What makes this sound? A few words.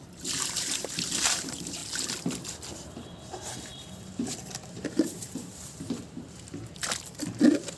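wet sand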